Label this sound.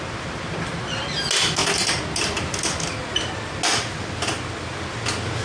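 knocks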